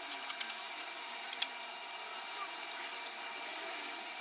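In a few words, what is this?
adhesive tape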